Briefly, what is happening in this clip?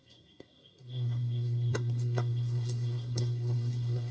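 Metal clinks and clicks from handling a car stereo's sheet-metal chassis and circuit board.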